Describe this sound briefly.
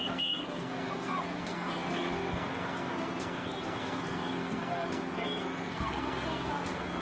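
Busy road traffic of cars and motorbikes with crowd chatter.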